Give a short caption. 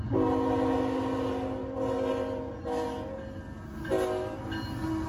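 GE diesel freight locomotives passing, their engines rumbling low.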